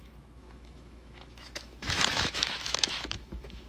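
Thin plastic fruit roll-up wrapper crinkling and tearing as it is handled and opened, a dense crackle lasting about a second and a half starting about halfway through, after a quiet start.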